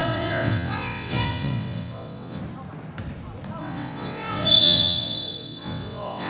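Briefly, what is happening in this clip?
A basketball bouncing on a hardwood gym floor during a game, among players' and spectators' voices echoing in a large gym, with a few short high squeaks.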